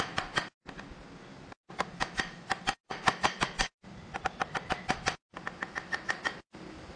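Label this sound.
hammer and chisel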